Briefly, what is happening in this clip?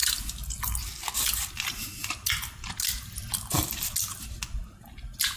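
A person chewing food close to the microphone.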